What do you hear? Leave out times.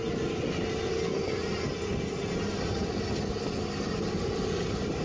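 Fishing vessel's engine running steadily, a constant drone with a steady hum.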